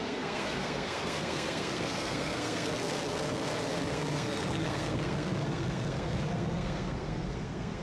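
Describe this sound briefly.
Iberia Airbus A330-200's twin jet engines at takeoff thrust during a climb-out.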